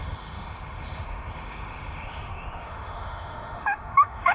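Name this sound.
turkey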